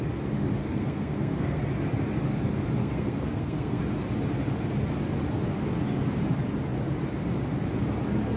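MTR Island Line M-Train pulling out of an underground station platform, heard through the platform screen doors: a steady rumble of wheels and running gear, with a rising motor whine near the end as it gathers speed.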